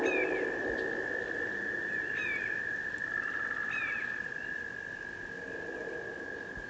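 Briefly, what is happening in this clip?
Frogs trilling.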